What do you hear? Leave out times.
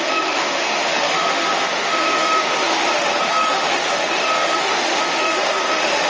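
An electric blower motor running steadily, with a loud rush of air over a steady whine.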